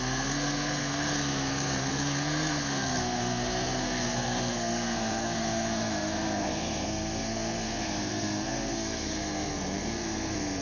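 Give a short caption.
Two-stroke chainsaw cutting through a palm log, running steadily at high revs, with its pitch sagging and wavering as the chain bites under load.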